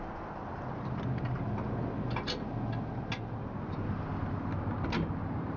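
Pickup truck driving, a steady rumble of engine and road noise heard from inside the cab, with a few sharp clicks about halfway through and near the end.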